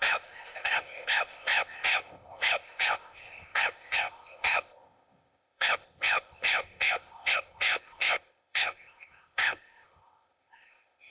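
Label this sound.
monkey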